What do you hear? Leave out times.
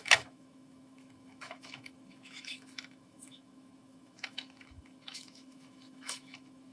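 Clear plastic surgical tubing being uncoiled and handled with gloved hands: scattered light clicks and crackles.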